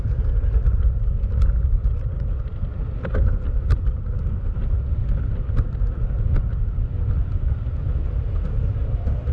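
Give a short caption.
City street noise heard from a moving bicycle: a steady low rumble with passing traffic and a scattered few sharp clicks.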